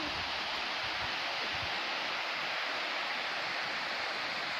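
Water overflowing the curved concrete crest of a dam's ogee spillway and falling into the pool below: a steady, even rushing.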